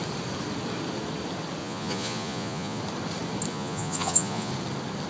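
A dog on a leash leaping and snapping at low bare tree branches: mostly faint, with a cluster of small sharp clicks and snaps about four seconds in.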